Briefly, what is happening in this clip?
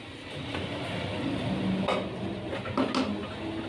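Spoon knocking and scraping against an aluminium cooking pot as masala is layered over rice and spread with a wooden spoon: scattered clinks and knocks over a soft scraping noise.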